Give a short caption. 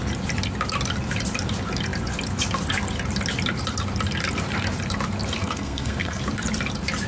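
Small tabletop decorative fountain running: water trickling from the spout into a basin in a steady patter of light drips, with an occasional sharper drop.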